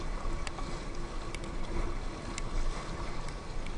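Fast river water rushing and splashing around an inflatable kayak running a rapid, with a steady low rumble and a handful of sharp clicks scattered through it.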